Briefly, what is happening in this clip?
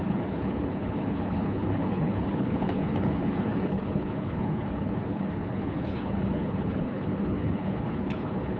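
Steady, loud background noise with a low hum, like a running machine or traffic, with a few light clicks scattered through it.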